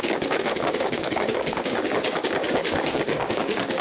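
Smashed garlic cloves rattling fast and continuously inside a covered plastic container shaken hard back and forth, the shake-to-peel method for loosening the garlic skins.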